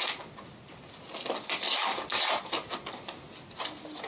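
Paper envelope being handled and opened by hand: short bursts of paper rustling and crinkling, one right at the start and a cluster about one and a half to two and a half seconds in.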